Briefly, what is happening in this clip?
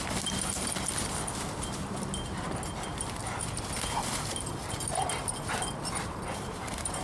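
Two dogs running and scuffling through dry fallen leaves: an irregular crunching and rustling of paws in the leaf litter.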